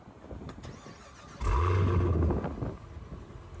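2024 Cadillac CT5-V Blackwing's 6.2-litre supercharged V8 being remote-started: after a quiet moment it fires about one and a half seconds in with a loud flare of revs, then drops back to a steady idle.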